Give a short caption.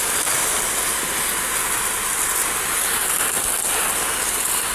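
High-pressure washer jet spraying from the gun: a steady hiss of water blasting across grass and bare soil, with small swells as the aim moves.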